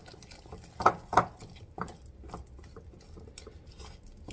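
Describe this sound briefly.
A spoon beating a thick nokedli dumpling dough in a mixing bowl, knocking and scraping against the bowl at an uneven pace.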